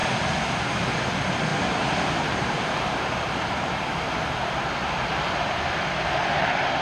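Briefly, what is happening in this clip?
Airbus A320-232's twin IAE V2500 turbofan engines spooling up for takeoff.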